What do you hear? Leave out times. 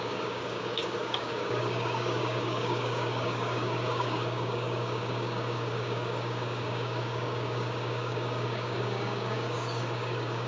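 Yogurt-marinated chicken pieces frying in hot oil in a nonstick pan.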